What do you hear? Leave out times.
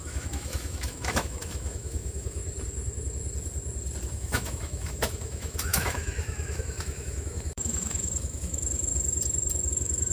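A steady high-pitched insect drone, like crickets, over a low rumble, with scattered sharp clicks and knocks.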